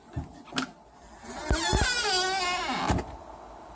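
Small dog giving one drawn-out whine whose pitch wavers, just after two sharp clicks.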